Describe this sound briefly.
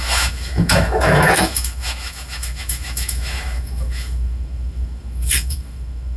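Grooming scissors trimming a small dog's fur.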